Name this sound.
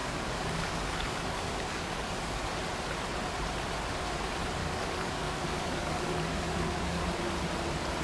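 rain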